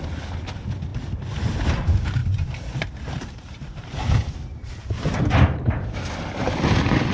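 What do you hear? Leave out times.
Plastic trash bags rustling and crinkling as someone rummages through a dumpster full of bagged garbage, with occasional knocks of items being shifted.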